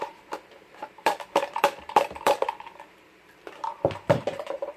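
Hollow plastic baby-doll parts knocking and clicking together as a loose leg is pushed at the doll's body: a quick, uneven run of sharp knocks, each with a short hollow ring. Two heavier knocks come about four seconds in.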